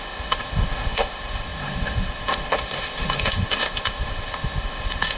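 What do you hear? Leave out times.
Scattered light clicks and knocks from handling the plastic parts of an opened inkjet printer.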